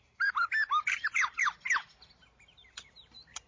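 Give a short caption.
Male white-rumped shama (murai batu) singing.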